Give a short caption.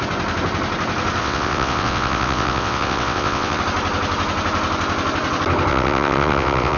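The wooden boat's engines running steadily under way, a loud fast pulsing beat over a low hum.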